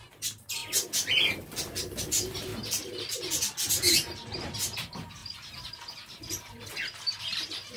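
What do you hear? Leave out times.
A flock of zebra finches calling with many short, high chirps, at times in dense clusters, over a lower repeated cooing, with wing flutters as birds fly onto the perches.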